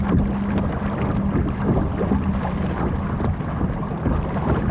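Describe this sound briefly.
Motorized Vibe Yellowfin 100 kayak under way: a steady low motor hum under the constant splash and slap of water along the hull, with some wind on the microphone.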